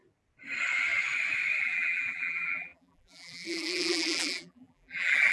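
A man's deliberate deep breathing: three long, hissing breaths in a row, each one and a half to two and a half seconds, with a short pause between them, as he goes into a channeling trance.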